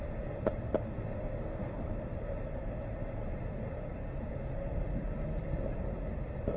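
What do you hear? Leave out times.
Distant fireworks going off, heard as scattered sharp pops and bangs over a steady low rumble.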